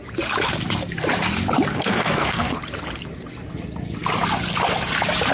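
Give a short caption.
Shallow muddy water splashing and sloshing as hands grab a fish and it struggles.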